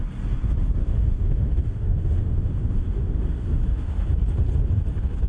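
Kubota DC108X combine harvester running as it works, a steady low rumble with wind buffeting the microphone.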